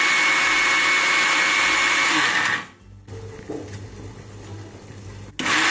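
Electric mixer grinder (Havells) spinning roasted dry fruits in a small steel jar, grinding them to powder in short pulses. The motor runs with a steady whine, stops about three seconds in, and starts again about five and a half seconds in.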